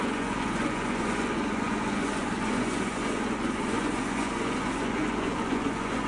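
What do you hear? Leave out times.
The small engine of a home-built mini tractor running steadily as it drives along, holding an even, unbroken note.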